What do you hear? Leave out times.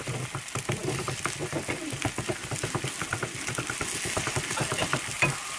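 Food frying in hot oil in a pan, a crackling sizzle.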